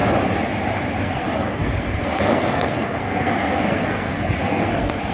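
Small sea waves washing onto a sandy beach, a steady wash of surf with low wind rumble on the microphone. A few faint clicks sound around the middle and near the end.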